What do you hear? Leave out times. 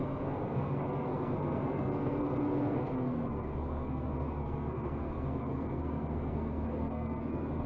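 Iveco Acco garbage truck's diesel engine and hydraulics running, heard from inside the cab while the Bucher side-loader arm is worked from the joystick.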